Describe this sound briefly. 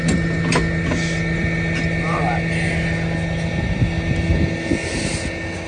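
A flatbed tow truck's engine idles with a steady low hum, while a few sharp metallic clinks ring out as tow chains and hooks are fitted under the car.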